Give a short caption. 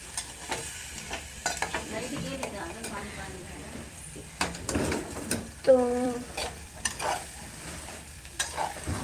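A metal ladle stirring diced potatoes frying in oil in a metal pot, with frequent clicks and scrapes of the ladle against the pot over a faint steady sizzle.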